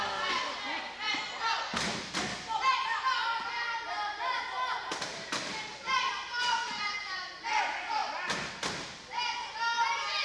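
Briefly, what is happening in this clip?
Wheelchair rugby play in a gym hall.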